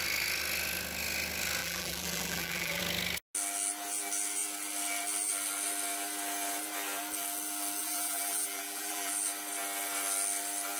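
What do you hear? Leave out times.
Pégas 21-inch precision scroll saw running, its blade sawing through a thin piece of wood as it is fed along the outer outline.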